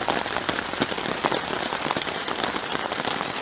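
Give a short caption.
Steady rain falling on a tarp tent roof, heard from inside the tent, with a dense scatter of separate drop hits.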